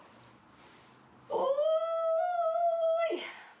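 A woman's voice making a stretching vocalisation: one long, high, steady note held for about two seconds, sliding up into it and dropping away at the end, after a soft breath.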